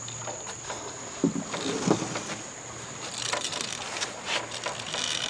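Wooden rope ferry crossing a river, water washing against its hull, with two knocks about one and a half and two seconds in and a stretch of hissing in the second half.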